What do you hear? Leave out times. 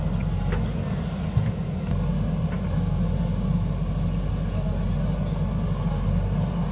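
JCB backhoe loader's diesel engine running steadily under load while the backhoe arm digs soil and lifts the bucket.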